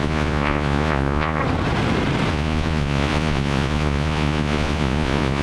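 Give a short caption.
Airflow rushing over the microphone of a hang glider in flight, steady and loud. A loose piece of the sail vibrating near the camera adds a buzz that comes and goes in several short spells.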